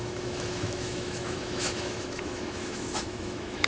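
Soft scratchy rustling as a hand strokes a puppy and the puppies shift on blanket bedding, with a few faint clicks and a sharper click near the end, over a steady low hum.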